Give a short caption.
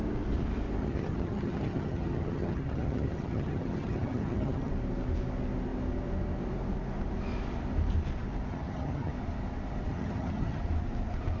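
Inside a Scania Castrosua New City articulated bus with a compressed-natural-gas engine and ZF Ecolife automatic gearbox.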